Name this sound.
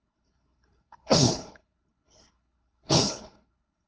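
sneeze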